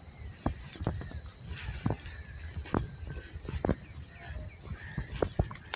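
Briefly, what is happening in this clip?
Steady, faint, high-pitched chirring of field insects such as crickets, with a few scattered sharp clicks.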